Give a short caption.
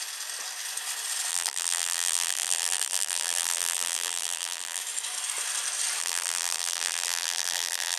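Battery-powered toy circus train running on its plastic track: a steady, high-pitched mechanical rattle and whir from its motor and gears.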